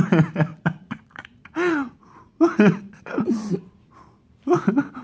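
Short, wordless voiced exclamations and gasps from two young men, several separate bursts with brief pauses between.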